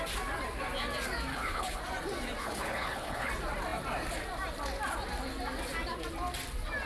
tuman, Keelung - Playing in the water
The pool area, Children play in the water, Sony PCM D50
基隆市 (Keelung City), 中華民國, 24 June 2012, ~14:00